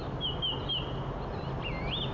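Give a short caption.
Summer birdsong, many small birds chirping and trilling, over a steady low drone that slowly grows louder: a pair of Class 37 diesel locomotives, English Electric V12 engines, approaching on full power.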